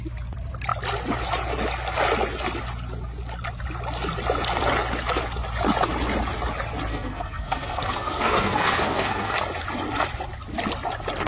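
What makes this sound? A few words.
water splashing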